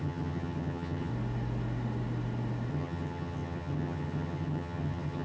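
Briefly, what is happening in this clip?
Steady low electrical hum with faint hiss, the background noise of a recording setup.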